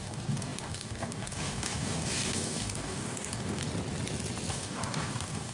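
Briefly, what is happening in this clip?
Paper rustling and rubbing as fingers smooth a sticker down onto a journal page, with scattered light clicks and taps throughout.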